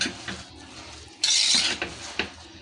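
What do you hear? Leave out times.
Metal spoon stirring and mashing soft, well-cooked rice in an aluminium pressure-cooker pot, scraping and knocking against the pot.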